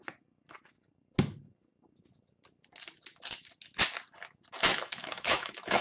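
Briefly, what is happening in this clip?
Light scattered clicks of trading cards being handled.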